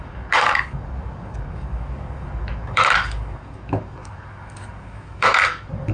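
Small steel screws from a Dellorto DHLA carburetor's accelerator pump cover clinking as they are dropped down, three times about two and a half seconds apart, with a fainter knock in between.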